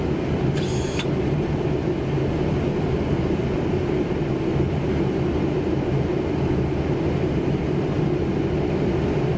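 Steady rushing noise on the flight deck of a Boeing 777-300ER in flight on approach. A short, high-pitched tone sounds once about half a second in.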